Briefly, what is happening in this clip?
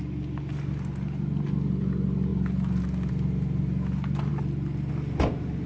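Hyundai i30 N's 2.0-litre turbocharged four-cylinder idling steadily, running through a decat downpipe with the petrol particulate filter deleted.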